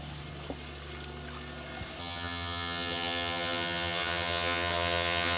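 Toyota Cresta JZX100's 1JZ straight-six idling steadily, running again after a fuel pump replacement cured its crank-no-start. It grows louder and closer in the second half.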